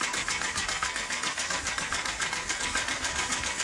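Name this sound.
machine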